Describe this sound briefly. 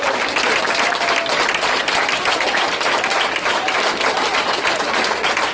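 A congregation applauding: many hands clapping steadily, with a few faint voices mixed in.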